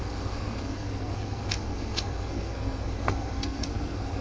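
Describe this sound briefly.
Small plastic clicks and taps as B-Daman toy parts are handled and fitted together.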